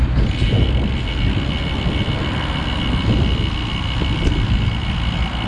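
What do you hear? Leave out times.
Wind buffeting the microphone during a ride, a steady low rumble.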